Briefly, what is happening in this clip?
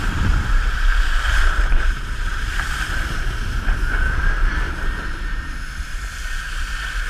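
Wakeboard being pulled across lake water by a cable tow: wind buffets the camera's microphone and water rushes under the board, over a steady high whine that wavers slightly in pitch.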